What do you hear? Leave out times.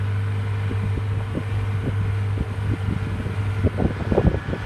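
Vehicle driving, heard from inside the cabin: a steady low engine and road drone, with a few brief louder stretches along the way.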